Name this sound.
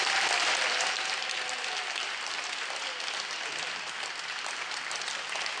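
crowd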